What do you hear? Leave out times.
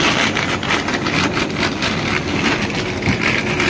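Crinkling and rustling of cotton wool and a small plastic bottle handled while antiseptic is dabbed onto a dog's leg.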